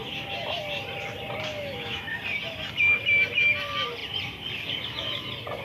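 Many caged birds in an aviary chirping and twittering together without a break. About three seconds in, three short, loud whistled notes stand out from the chorus.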